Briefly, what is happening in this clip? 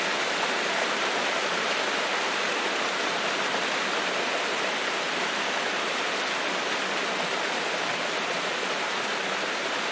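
A waterfall cascading over rock ledges: a steady, even rush of water, hissy and with little deep rumble.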